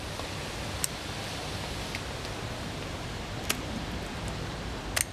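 Kitchen scissors snipping through the shell of a grilled mantis shrimp: several sharp snips at irregular intervals, the loudest a little after four and a half seconds in, over a steady background hiss.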